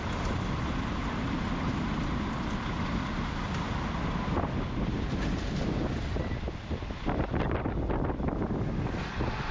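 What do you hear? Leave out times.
Engine of a truck-mounted crane running steadily while it hoists and lowers a net bag of herring, with wind buffeting the microphone.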